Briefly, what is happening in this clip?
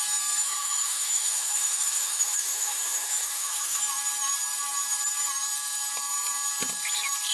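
Handheld electric car polisher running steadily with a high, slightly wavering whine as its pad buffs the paint.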